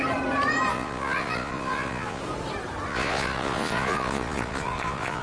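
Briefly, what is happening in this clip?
A goat crunching a cucumber held out by hand.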